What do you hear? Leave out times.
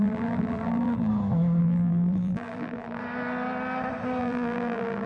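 Rally car engine revving hard on a stage, its note repeatedly climbing, falling back and stepping down as the driver works through the gears and lifts off.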